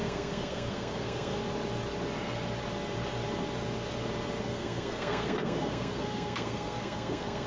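Steady hum and hiss in the cab of steam locomotive 50 3648, standing with steam being raised. About five seconds in come a brief rustle of paper as the logbook is handled and a light click just after.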